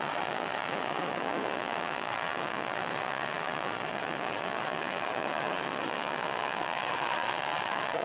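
Airbus A330 jet engines running on the runway with a steady rush; near the end a whine rises in pitch as the engines spool up for the takeoff roll.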